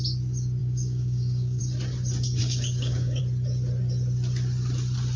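European goldfinches giving short, high twittering calls in a few scattered bursts, over a steady low hum.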